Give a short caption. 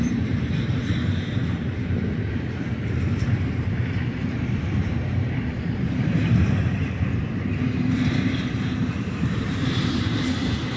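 Double-stack container train rolling past: a steady rumble of steel wheels on rail from the passing well cars.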